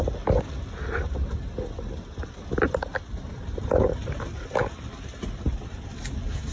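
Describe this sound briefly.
Handling noise from a phone camera rubbing and knocking against a leather car seat: a low rumble with scattered short knocks and rustles.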